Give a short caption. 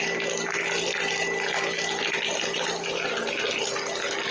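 Breaded chicken pieces shallow-frying in hot oil in a pan: a continuous dense sizzle and crackle, with scattered louder pops. A steady low hum runs underneath.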